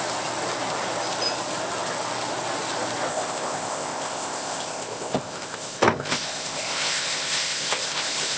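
Handheld gas torch hissing steadily as it flames meat skewers on a grill, with the skewers sizzling. Two sharp clicks come a little past halfway.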